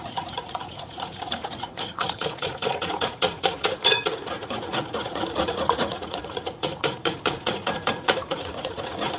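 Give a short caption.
Wire whisk beating a thin milk-and-egg batter in a glass bowl.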